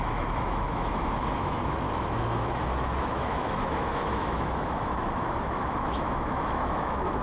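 Steady hum of city traffic, with a car driving past on the street. Two or three short, high bird chirps come about five and a half seconds in.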